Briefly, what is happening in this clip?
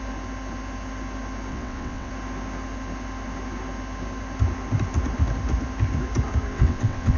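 Typing on a computer keyboard, heard as quick dull key thumps in two spells.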